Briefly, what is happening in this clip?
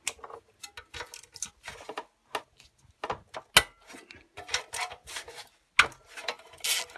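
Hand ratchet clicking in short irregular runs, with metal clinks of the tool on the bolt heads, as bolts are undone on a small engine.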